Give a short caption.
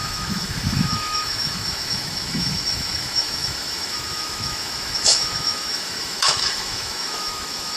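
A Resmondo composite slowpitch softball bat crushes a softball off a pop-toss machine.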